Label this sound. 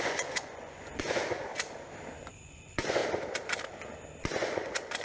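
gunshot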